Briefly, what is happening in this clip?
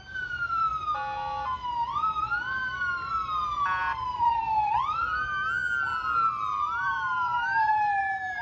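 Several fire engine sirens wailing at once, out of step.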